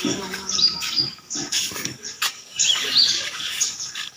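Birds chirping repeatedly in short, high, sliding calls, with faint voices of people in the background.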